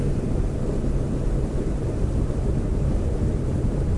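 Small boat outboard motor running steadily at speed with a constant low hum, wind buffeting the microphone and water rushing past the hull.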